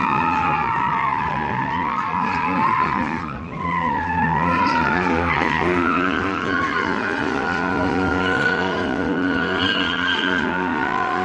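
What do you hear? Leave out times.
BMW cars drifting in circles: tyres squealing in a wavering high whine while the engines rev up and down at high revs, the wheels spinning hard enough to pour out tyre smoke.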